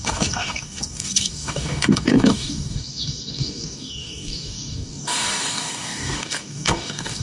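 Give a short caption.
Fishing gear handled on a plastic kayak.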